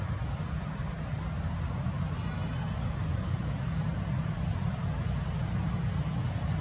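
Steady outdoor background noise: a low rumble with an even hiss over it and a few faint high ticks.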